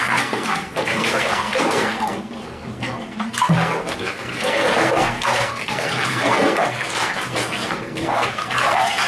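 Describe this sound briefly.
Bathtub water sloshing and splashing as hands swish and knead a mesh bag of Lego bricks in soapy water.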